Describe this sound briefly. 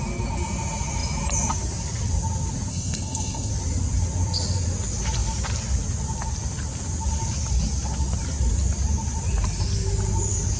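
Outdoor tree-canopy ambience.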